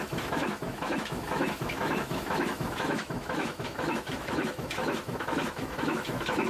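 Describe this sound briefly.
Old horizontal stationary diesel engine with a heavy flywheel running steadily, a loud even rhythmic chugging.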